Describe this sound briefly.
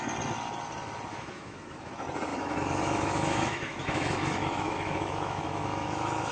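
Vintage Ski-Doo Olympic snowmobile's two-stroke engine running as the sled rides along, its revs rising and falling with the throttle.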